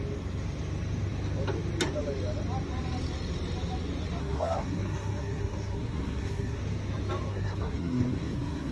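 An engine runs with a steady low drone under background voices, and a single sharp click sounds about two seconds in.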